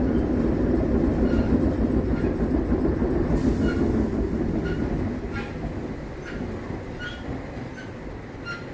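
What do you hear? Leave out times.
Running noise of a passenger train heard from inside the car: a steady rumble of wheels on rail with regular clicks as the wheels cross rail joints.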